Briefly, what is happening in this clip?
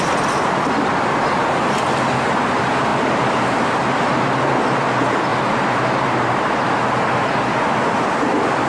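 Steady outdoor traffic noise: an even, unbroken rush with no distinct events.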